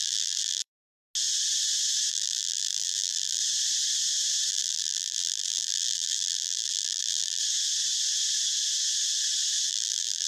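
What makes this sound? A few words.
insects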